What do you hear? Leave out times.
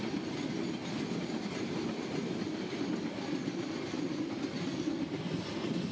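Coaches of a narrow-gauge steam train rolling past close by, the wheels running steadily over the track.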